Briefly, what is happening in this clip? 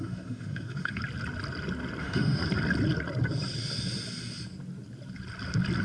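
Scuba regulator breathing heard underwater.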